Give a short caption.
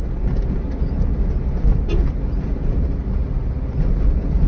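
Steady low road and engine rumble heard inside a moving car's cabin.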